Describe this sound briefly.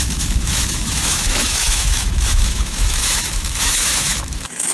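A plastic snack wrapper crinkling as it is handled, over a low rumble.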